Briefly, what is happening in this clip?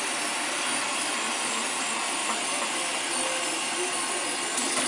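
Delta 3D printer printing a gear: its stepper motors whine in shifting tones as the effector moves, over the steady hiss of the print-head cooling fan.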